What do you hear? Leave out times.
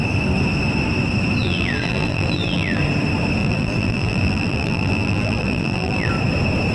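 Steady, high-pitched drone of insects, with a few short falling calls.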